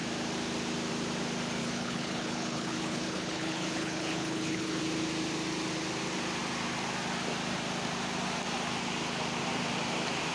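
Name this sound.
river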